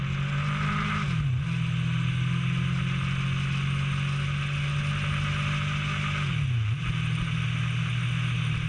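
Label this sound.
motorcycle engine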